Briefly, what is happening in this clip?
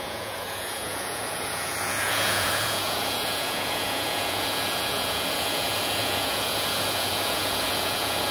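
Panasonic hand-held hair dryer blowing steadily, drying wet hair.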